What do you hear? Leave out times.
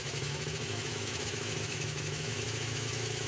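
Light super stock pulling tractor's engine running steadily at the starting line.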